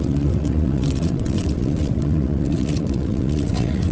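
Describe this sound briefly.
Steady low rumble of a Boeing 787-9 airliner cabin in flight, with repeated crinkling of a clear plastic sandwich bag being handled.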